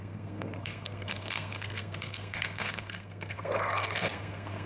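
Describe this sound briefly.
Clear plastic shrink wrap being torn and peeled off a cardboard iPhone box, crinkling and crackling in many short bursts.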